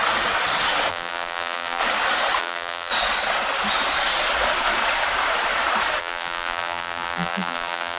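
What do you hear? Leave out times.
Steady rush of a flowing stream.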